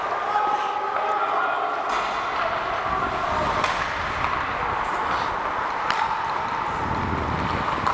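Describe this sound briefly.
Ice hockey play heard from a skating referee: continuous skate-on-ice noise, scattered sharp knocks of sticks and puck, and distant players' calls echoing in the rink.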